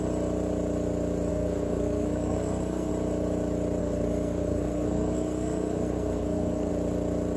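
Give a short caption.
Firman WH3300 dual-fuel inverter generator running on propane, its engine working steadily under the load of a 15,000 BTU RV air conditioner and a microwave.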